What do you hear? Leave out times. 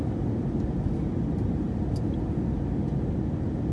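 Steady cabin noise inside a jet airliner on its approach for landing: engine and airflow noise, heavy in the low end, with a faint steady hum and a few small clicks.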